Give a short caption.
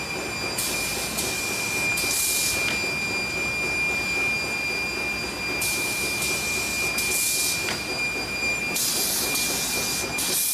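Diaper production and stacking machinery running steadily, with a constant high whine over the mechanical clatter.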